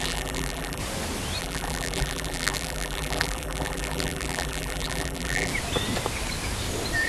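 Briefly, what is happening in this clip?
Scattered short bird chirps and whistles over a steady background hiss, with a few faint clicks.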